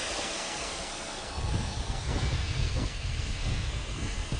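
Air hissing steadily out of a 4WD's tyre valve as the tyre is let down for driving on sand. Wind buffets the microphone with a low rumble from about two seconds in.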